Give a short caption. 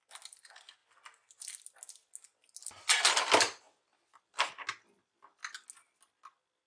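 Sticky tape being peeled off a laptop power-switch circuit board and handled: irregular crackling and tearing in short bursts.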